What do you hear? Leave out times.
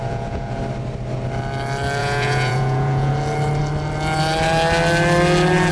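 Race car engine, heard from the cockpit, accelerating hard through the gears. Its pitch climbs and drops back at several upshifts, over a steady hiss of tyres and spray on the wet track.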